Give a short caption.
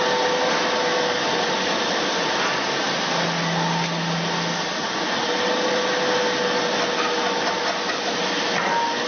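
Lathe running while a hand-held cutting tool shaves a metal pressure cooker body turning on its mandrel: a steady scraping and hissing noise over a steady motor hum, with a few light knocks.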